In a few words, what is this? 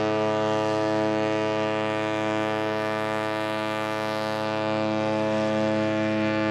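ship horn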